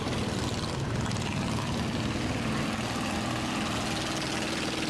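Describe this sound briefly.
Boat engine running steadily with a low, even drone.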